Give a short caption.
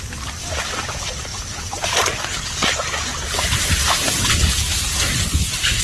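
Wet mud and puddle water sloshing and splashing as a baby elephant rolls in a muddy puddle.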